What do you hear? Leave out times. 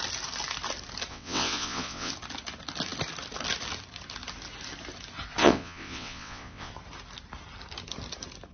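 Clear plastic cover film on a diamond painting canvas crinkling and crackling under a hand as the canvas is handled.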